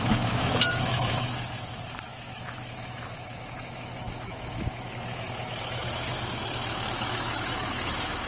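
Dodge Ram pickup truck's engine idling steadily, a constant low hum, louder in the first second or so.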